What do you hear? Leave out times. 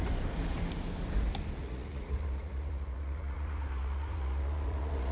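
Road traffic noise: motor vehicles running along the road, a steady low rumble with no one speaking over it.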